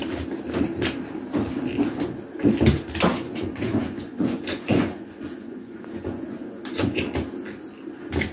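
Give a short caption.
Metal ladle pressing soft fresh-cheese curd into a perforated plastic cheese mould, giving irregular soft clicks and knocks against the mould. The pressing firms the curd and squeezes out the whey.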